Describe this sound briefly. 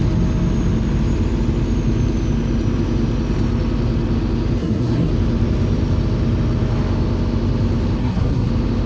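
Inside a MAZ 203 city bus under way: the Mercedes-Benz OM 926 LA six-cylinder diesel runs with a steady drone, mixed with road noise.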